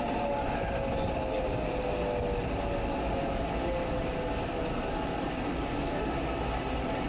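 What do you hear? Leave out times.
Tokyo Metro 8000 series subway train heard from inside the car as it brakes into a station: the traction motors' whine slides slowly down in pitch over a steady rumble of the wheels and running gear.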